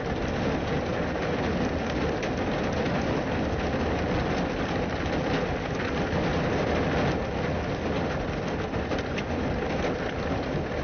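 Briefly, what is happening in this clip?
Heavy rain falling steadily, loud and unbroken.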